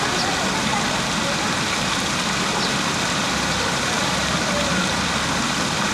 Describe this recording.
a quiet square in rouen on a sunday aftternoon - passersby and doves, but all businesses closed